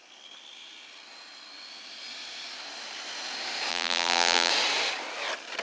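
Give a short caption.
A 1/10-scale 4x4 RC short course truck with a 3650 3500KV brushless motor on 4S, running at full throttle.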